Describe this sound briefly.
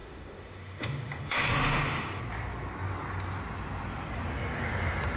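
Glazed balcony door unlatched and pulled open: a small click of the handle.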